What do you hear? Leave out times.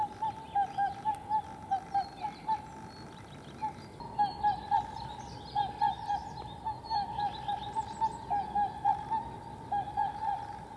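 Birds calling.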